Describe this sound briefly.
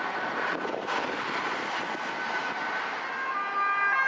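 Dutch police car sirens over road traffic.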